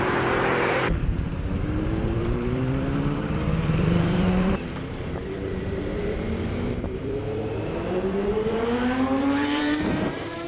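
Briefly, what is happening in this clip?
Motorcycle engine heard from on board, accelerating through the gears: its pitch climbs repeatedly and drops back at each shift, over steady wind rush.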